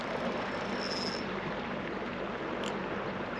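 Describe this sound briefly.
Steady outdoor noise, like wind and lapping water, with a faint low hum under it; a few short high chirps and one sharp click break through.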